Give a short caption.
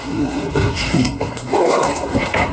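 A baby's brief whimpering vocal sounds, among small knocks and rustles at a table.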